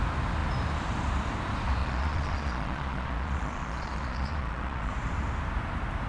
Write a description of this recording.
This is a special place I wanted to record, not well known, beetween the road and a residential area. A community of rabbits live there.